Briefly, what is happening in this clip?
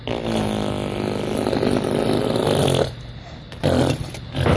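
A person making imitation fart noises.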